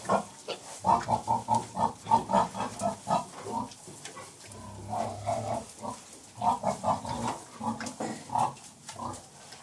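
Pigs grunting in a farrowing pen: two runs of quick, rhythmic grunts, about four or five a second, with a longer drawn-out grunt between them about five seconds in.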